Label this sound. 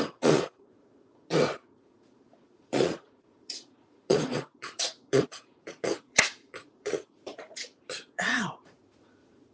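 woman's voice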